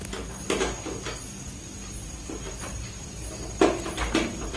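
A small screwdriver working the screws of a plastic toy laptop's battery cover, with a few light clicks and taps of plastic being handled. The sounds are faint and scattered, with a slightly stronger click about a second in and another just before the end.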